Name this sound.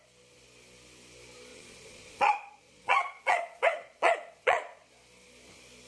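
dog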